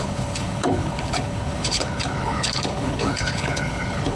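A metal tool clicking against parts inside an open rear differential as they are picked and pried at, with one sharp metallic click about a second in and scattered lighter clicks after it.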